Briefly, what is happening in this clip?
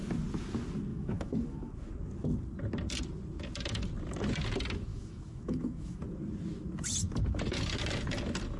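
Water and wind noise around a fishing kayak, with many scattered knocks and thumps of gear and hull being handled.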